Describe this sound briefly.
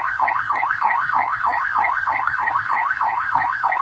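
Australian police car siren in its rapid yelp mode.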